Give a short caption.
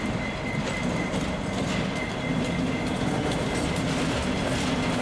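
A GBRf Class 59 diesel-electric locomotive, with an EMD two-stroke V16 engine, arrives slowly through the platform. Its engine hum grows steadily louder as it nears, and the wheels click over the rail joints.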